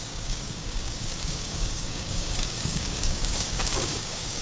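Thick porterhouse steak searing on a kamado grill's grate directly over a hot, flaming charcoal fire: a steady sizzle and hiss of the meat and fat over the coals.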